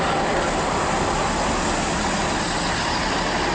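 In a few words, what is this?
diesel train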